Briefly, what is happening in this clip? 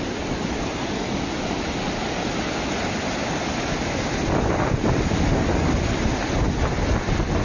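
Floodwater from an overflowing lake rushing and churning in turbulent waves, a steady loud rush of water.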